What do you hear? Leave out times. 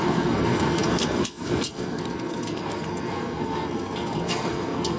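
Steel-workshop machinery running steadily.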